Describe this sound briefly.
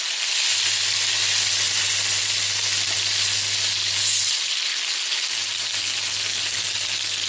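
Marinated fish steaks frying in hot oil in a large iron kadhai, sizzling and crackling steadily.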